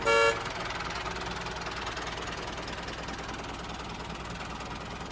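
A vehicle horn toots twice in quick succession, then an engine runs steadily.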